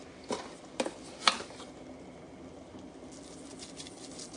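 Salt being sprinkled into a pot of soup: three light clicks about half a second apart, then a faint steady hiss.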